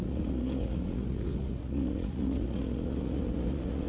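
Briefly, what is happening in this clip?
Suzuki RM-Z450's single-cylinder four-stroke engine revving up and down as the dirt bike is ridden over a rocky trail.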